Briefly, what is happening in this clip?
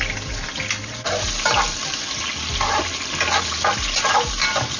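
Chopped onions frying in hot oil in a pan: a steady sizzle, with the quick clicks and scrapes of a utensil stirring them.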